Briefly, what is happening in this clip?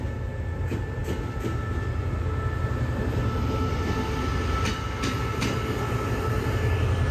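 Special express train hauled by a QSY-class diesel-electric locomotive rolling slowly into the station.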